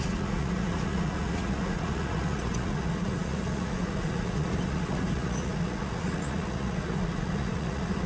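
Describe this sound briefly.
Hammer knocking steel bolts out of a scraper's cutting edge.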